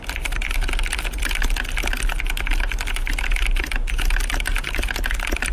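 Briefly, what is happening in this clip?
Typing on a custom 60% mechanical keyboard with 65 g Zealio tactile switches, DSA keycaps, an aluminium mounting plate and an acrylic case.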